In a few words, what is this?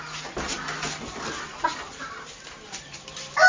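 rooster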